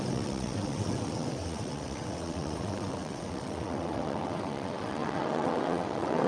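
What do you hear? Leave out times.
Elevated train passing overhead on a steel structure.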